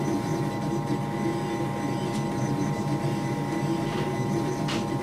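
Up Mini 2 3D printer running a print: stepper motors whirring in quick, shifting tones as the print head moves, over a steady hum, with a few light ticks near the end.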